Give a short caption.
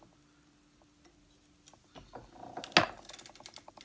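Foster Victoria vintage circular sock machine being hand-cranked back and forth to knit a heel in short rows.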